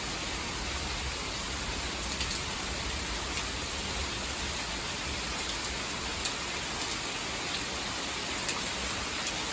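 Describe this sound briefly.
Heavy rain pouring steadily, with scattered close drops ticking.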